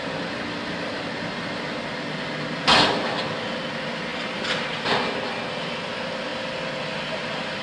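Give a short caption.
Diesel engines of earthmoving machines (a vibratory soil roller, a dump truck and a bulldozer) running steadily.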